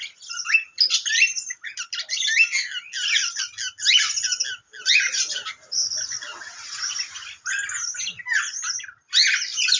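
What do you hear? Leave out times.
A mixed flock of caged birds, among them cockatiels, Java sparrows and mynas, chirping and squawking over one another in a dense, continuous chatter of short high calls.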